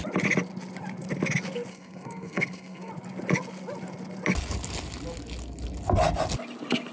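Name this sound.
cooking pot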